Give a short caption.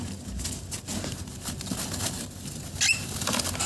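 Baby cockatiels scrambling and flapping their wings on wood-shaving bedding in a cardboard box: a continuous pattering rustle of shavings, claws and wings. A few short, high, wavering chirps break through.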